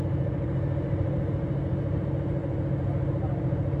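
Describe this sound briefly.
Diesel locomotive engine idling steadily with the train standing, a constant low hum that holds one pitch throughout.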